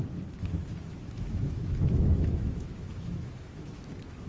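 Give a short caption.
Steady rain falling on leaves and undergrowth.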